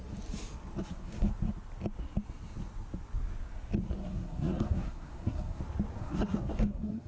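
Footsteps and handheld-camera handling noise inside an RV: a low rumble with irregular thumps and clicks as the person moves through the trailer.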